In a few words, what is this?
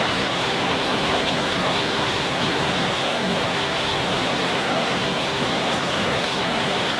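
background noise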